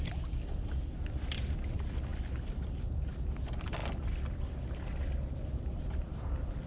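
Strong wind buffeting the camera microphone, a steady deep rumble, over choppy water sloshing around a kayak. A couple of faint knocks come through about 1.5 and 3.5 seconds in.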